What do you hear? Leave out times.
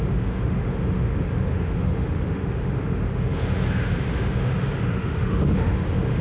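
Inside a Toei 6500 series subway car: a steady low rumble of the train.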